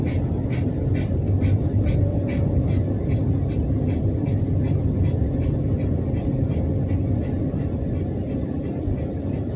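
Low-speed car driving heard from inside the cabin: a steady engine and road rumble. Over it runs a regular ticking, about two to three clicks a second, that fades out about halfway through.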